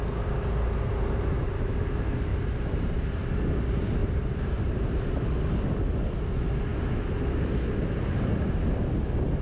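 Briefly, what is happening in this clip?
A moving Yamaha motor scooter: steady wind rush and road and engine noise on a camera held out beside the rider.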